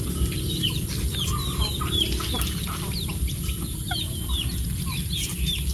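Chicks peeping in a string of short, high, falling chirps, several a second, over a steady low rumble.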